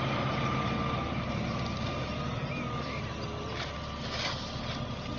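Rear-loader garbage truck running at the curb: a steady diesel rumble with a steady high whine over it, and a brief sharp sound about four and a half seconds in.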